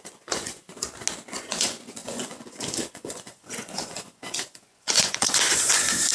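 Irregular soft rustling and crackling from a phone being carried and handled. About five seconds in it turns into a louder, denser crackle with a few sharp clicks.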